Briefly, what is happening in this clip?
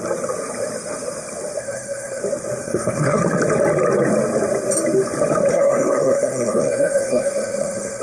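Underwater recording.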